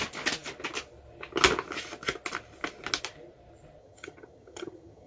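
Plastic snack bag being handled: irregular crinkling and crackling in quick clusters, louder in the first half and sparser near the end.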